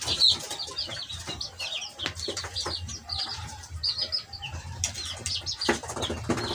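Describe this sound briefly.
A brood of young chicks peeping continuously: many short, high cheeps overlapping, with scattered small clicks.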